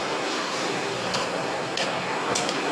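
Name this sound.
fork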